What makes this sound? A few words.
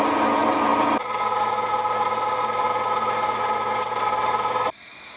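lathe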